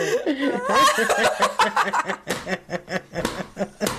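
People laughing in short, repeated, pitched bursts, led by a woman's laughter in a laughter-yoga exercise.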